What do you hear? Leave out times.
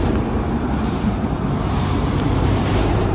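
Steady street traffic rumble, with footsteps scuffing and rustling through dry fallen ginkgo leaves on pavement at irregular intervals.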